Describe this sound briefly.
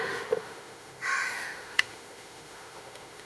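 Cattle mooing.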